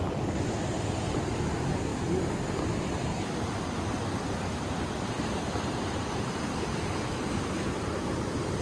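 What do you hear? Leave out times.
Steady rush of whitewater as a fast river pours over rocks and stonework in rapids.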